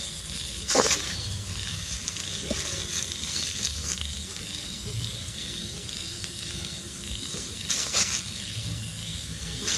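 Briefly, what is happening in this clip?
Steady low rumble and high hiss of the open air, with a few short rustles and clicks in the grass as a frog is touched and handled.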